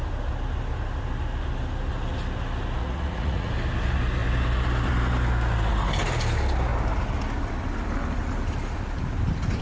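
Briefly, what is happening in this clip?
Road traffic passing close by.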